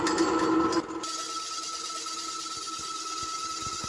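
Electric-motor-driven grain pulverizer of a chaff cutter cum pulverizer running steadily, with a constant machine whine. The sound drops abruptly about a second in and carries on more quietly.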